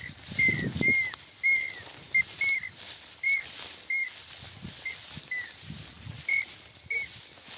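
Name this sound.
duck call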